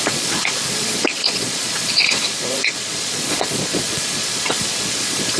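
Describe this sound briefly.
Dry leaves and grass crackling and crunching in irregular, sharp snaps as they are handled and worked into the loosened soil of a dug garden trench.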